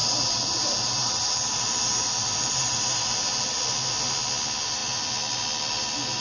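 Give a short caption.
Two TIG welding arcs burning at once on an aluminium tank's circular seams, giving a steady, unbroken buzzing hiss over a low hum.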